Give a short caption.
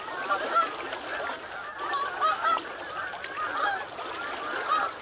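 A flock of water birds calling all at once, a continuous chatter of many overlapping short calls.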